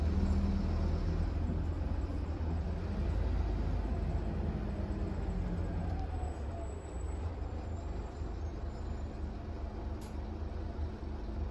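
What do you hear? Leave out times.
Scania K320UB city bus heard from inside the cabin while moving.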